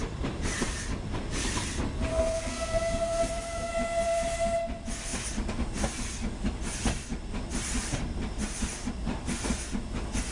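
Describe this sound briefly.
Austerity saddle tank steam locomotive working along the line.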